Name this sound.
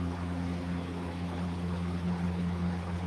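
motor hum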